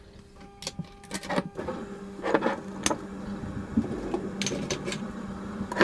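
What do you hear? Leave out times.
Glass jars, dishes and lids being handled and set down on a wooden kitchen counter: scattered knocks and clinks over a steady low hum.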